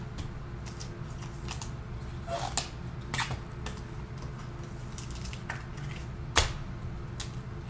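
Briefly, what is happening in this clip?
Occasional sharp single clicks from a computer keyboard, about a dozen at uneven spacing, over a steady low hum.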